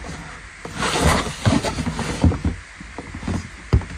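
Cardboard box being handled and turned over in the hands: rustling and scraping of cardboard, with a few light knocks.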